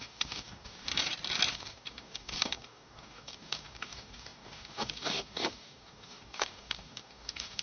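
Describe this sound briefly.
Green bamboo poles being handled and lashed together with thin strips to make a floor: scattered light knocks, clicks and rustling, with a few sharp knocks.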